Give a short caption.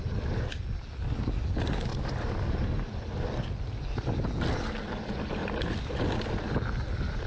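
Mountain bike being ridden fast down a rough trail: heavy wind buffeting on an action camera's microphone, with frequent knocks and clattering from the bike over the ground.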